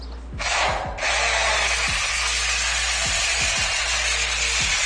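Power drill driving a self-drilling screw into galvanized steel stud profile. There is a short burst, then a steady run of about four seconds.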